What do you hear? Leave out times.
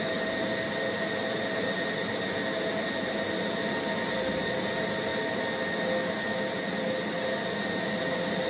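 Electric meat band saw running with a steady whine as it cuts through frozen pork.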